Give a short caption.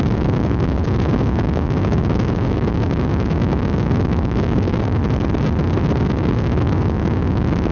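Steady low rumble of an aircraft's engine noise, heard from on board while filming from the air, with no change in level.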